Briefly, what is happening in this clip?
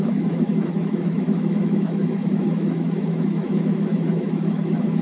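Airliner cabin noise heard from inside the cabin: the jet engines and airflow make a steady, even noise as the aircraft taxis on the ground.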